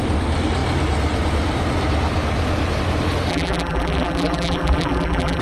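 Tractor engine and PTO-driven New Holland 848 round baler running together as a bale forms in the chamber: a steady low drone with an even mechanical hiss over it.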